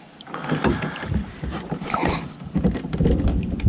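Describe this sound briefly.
Irregular knocks, taps and clicks on a small aluminium fishing boat's hull and deck.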